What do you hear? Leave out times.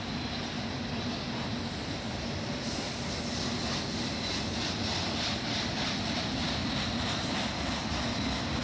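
BNSF double-stack intermodal train's well cars rolling past close by: steel wheels on rail making a loud, steady running noise with no letup.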